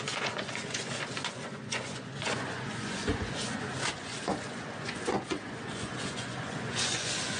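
A monitor's cardboard carton and styrofoam packing being handled: paper rustling, cardboard scraping and several sharp knocks about three and a half to five and a half seconds in as the box top is lifted off the foam, with a hissing rustle near the end, over a low steady hum.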